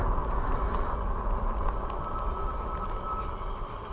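Riding noise from a fat-tire e-bike on pavement: wind rushing over the microphone and the wide tires rumbling on cracked asphalt. A faint steady whine comes in about halfway through for a second or so, and the rumble eases off toward the end.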